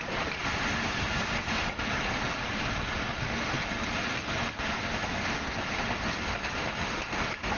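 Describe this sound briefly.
Passenger train running along the track, heard from the coach window: a steady, loud rushing noise of wheels on rails, with a few faint clicks.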